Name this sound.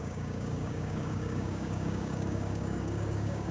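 engine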